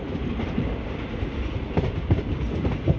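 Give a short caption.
Indian Railways ICF passenger coach rolling at speed: a steady rumble with the wheels clicking over rail joints.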